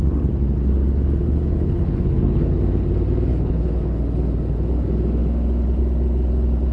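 Motorcycle engine running steadily with a deep, even hum, heard from on the bike, with no revving.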